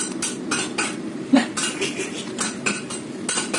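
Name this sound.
knife chopping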